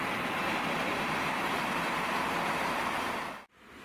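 Freight train of sliding-wall box wagons rolling past, a steady loud rush of wheels on rail. It breaks off abruptly near the end, leaving a quieter background noise.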